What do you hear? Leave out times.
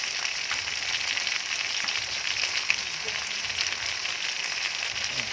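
Chicken wings sizzling steadily in hot oil in a metal wok, with catsup and oyster sauce poured over them.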